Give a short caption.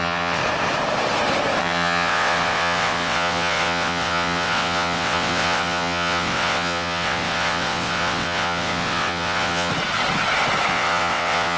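Long container freight train passing close: steady rolling noise of the wagon wheels on the rails.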